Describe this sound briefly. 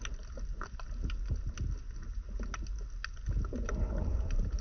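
Underwater ambience picked up by an underwater drone.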